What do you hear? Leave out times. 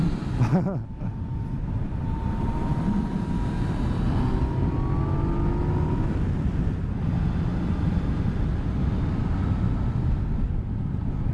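Yamaha MT-09 three-cylinder motorcycle engine running at speed, its note climbing slowly as it pulls.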